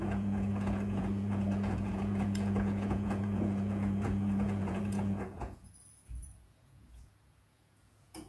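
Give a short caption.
Front-loading washing machine washing a load: a steady low motor hum as the drum turns, with wet clothes tumbling and rattling inside.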